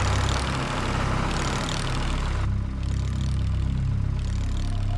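Diesel tractor engine running steadily, with a steady low rumble.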